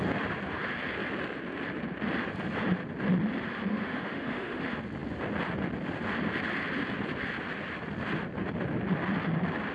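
Steady rushing wind on a helmet-mounted camera's microphone as a Santa Cruz Nomad mountain bike runs fast down a rough dirt trail. Frequent short rattles and knocks come from the tyres and bike over bumps.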